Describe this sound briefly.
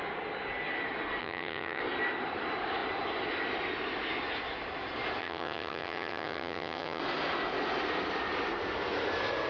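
Airliner engines passing close by.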